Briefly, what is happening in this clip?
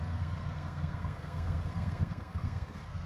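Shantui crawler bulldozer's diesel engine running steadily under load.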